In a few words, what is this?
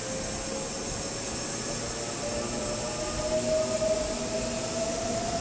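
subway train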